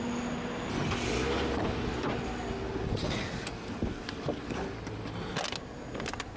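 A car door pulled shut from inside, closing with a heavy low thump near the end, after a few lighter knocks and rustles as someone gets into the seat.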